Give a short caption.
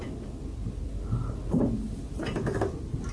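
Phillips screwdriver turning a small screw by hand into a sheet-metal bracket: scattered, irregular small clicks and scrapes of the bit and screw as it is tightened.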